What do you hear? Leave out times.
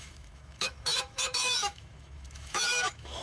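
Chickens calling.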